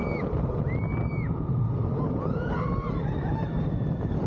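Roller coaster train running along its track with a steady low rumble. Two short high-pitched squeals come at the start and about a second in, and fainter ones a little before the end.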